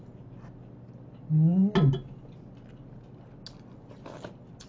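Scattered light clinks and taps of a wooden ladle, chopsticks and a spoon against ceramic bowls and a stew pot during a meal. A short rising vocal sound, with a sharp clink, comes about one and a half seconds in.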